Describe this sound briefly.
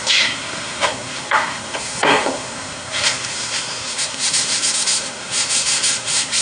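Scattered knocks and clicks of wood and small objects handled on a workbench and saw table.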